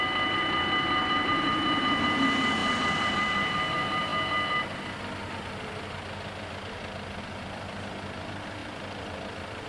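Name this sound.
crossing bell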